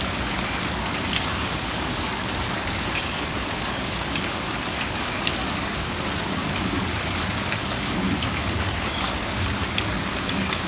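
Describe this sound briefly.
Steady rain falling, with scattered raindrops ticking on a surface.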